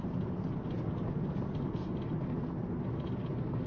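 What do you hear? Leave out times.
Tyre and road noise inside a Tesla's cabin as the electric car drives along: a steady low rumble that grows a little louder as the car speeds up.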